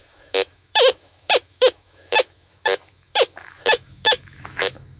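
Technetics Minuteman metal detector giving a string of short, falling beeps, two or three a second, as its coil sweeps back and forth over test targets. With only the nail range notched out, it now signals on the pull tab as well as the coin.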